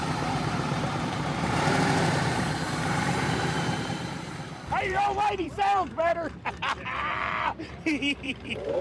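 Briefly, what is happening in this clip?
Hot-rod and custom-vehicle engines running as they cruise slowly past on the street.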